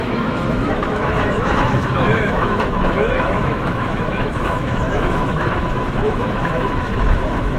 dahlwitz-hoppegarten: galopprennbahn - the city, the country & me: racecourse, courtyard
courtyard between the races, jazz band
the city, the country & me: may 5, 2013